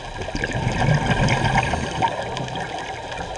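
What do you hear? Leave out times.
Scuba diver breathing through a regulator underwater.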